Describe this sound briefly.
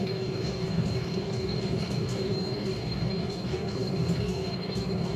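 1957 Blackstone 350 automatic washer spinning its stainless basket in the spin cycle.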